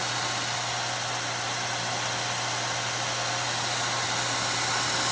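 Homemade belt grinder running with no work on the belt: the WEG electric motor's steady hum under the even whir and hiss of the sanding belt running over its pulleys.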